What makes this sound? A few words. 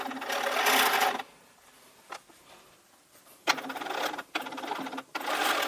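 sewing machine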